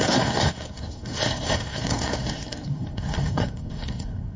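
Packaging being torn and crinkled by hand, loudest in the first second and fading to lighter rustling, with one sharp click a little past three and a half seconds in.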